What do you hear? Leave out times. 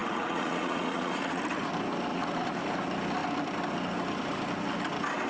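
Drill press running steadily, its router bit boring shallow holes for magnets in a hardwood strip.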